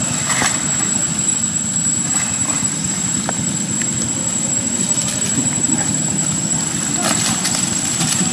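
Steady low outdoor background rumble, with a few faint crackles about six and a half seconds in.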